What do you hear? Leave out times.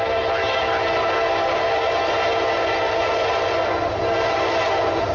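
Norfolk Southern diesel locomotive's air horn blowing one long blast over the low rumble of the approaching freight train, the standard grade-crossing warning.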